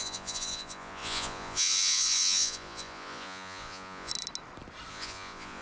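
Fishing reel clicking in quick ratcheting runs, the loudest about two seconds in and a shorter one near the middle.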